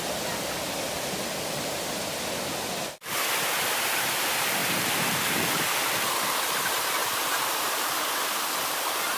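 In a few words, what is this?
flowing water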